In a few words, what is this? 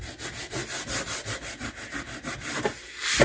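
rasp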